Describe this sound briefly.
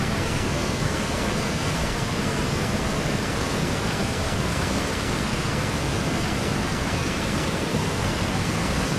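Steady, even rush of a large waterfall and churning water.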